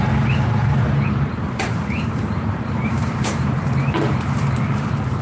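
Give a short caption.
Outdoor ambience.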